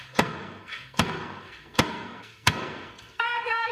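Four sharp thumps about a second apart from a sealed jar of peanuts being struck while someone struggles to get it open.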